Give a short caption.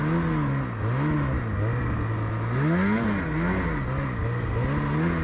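Ski-Doo Freeride 850 Turbo snowmobile's two-stroke engine revving up and down again and again as the throttle is worked while pushing through deep, heavy snow.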